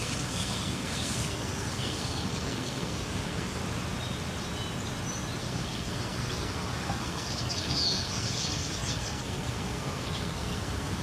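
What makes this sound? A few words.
outdoor ambience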